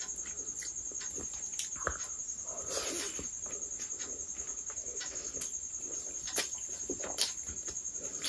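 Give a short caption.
Close-miked eating sounds: wet chewing, lip-smacking and sharp mouth clicks while a mouthful of paratha and chicken curry is chewed.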